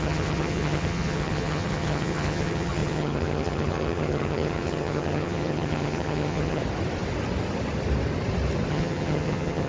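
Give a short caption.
Steady rush of the River Tees pouring over Low Force waterfall, an even wash of water noise.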